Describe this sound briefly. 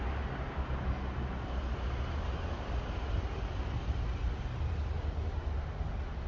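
Steady low rumble with an even hiss of outdoor background noise, constant throughout, with no single sound standing out.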